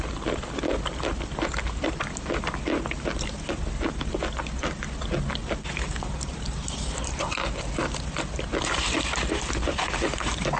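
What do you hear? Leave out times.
A person biting and chewing mouthfuls of crumbly grey clay, with many small crunches at an irregular pace.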